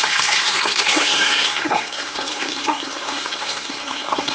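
Eggs and bacon frying in olive oil in a pan, a crackling sizzle with many small pops, louder for the first couple of seconds and then quieter. A single click about two seconds in.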